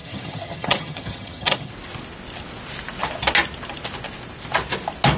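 Scattered clicks and light knocks of an ASUS Rampage V Extreme motherboard being set down on the case's metal standoffs and nudged into position against the I/O panel. A quick cluster of sharper knocks comes near the end.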